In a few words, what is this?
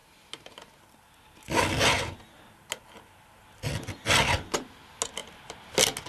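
file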